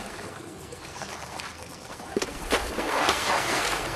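Shallow water splashing and trickling as elephants step and stir in a waterhole, with a louder run of splashes in the second half.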